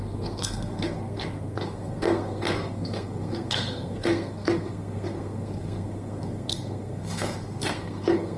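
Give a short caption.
Close-up mouth sounds of a person eating raw tomato slices and a sandwich.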